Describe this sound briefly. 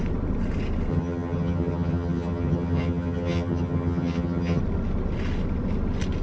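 Steady low rumble of an idling car, heard from inside the cabin, with a few faint clicks of a plastic spoon against a plastic cup.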